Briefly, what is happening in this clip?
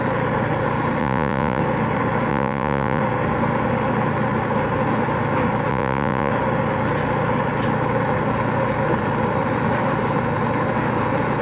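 Handheld gas torch burning steadily, an even hissing rush of flame as glass rods are heated in it.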